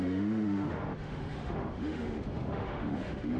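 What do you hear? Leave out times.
Husqvarna TE250i fuel-injected two-stroke enduro engine being ridden on a trail, revving up and down again and again as the throttle is opened and closed.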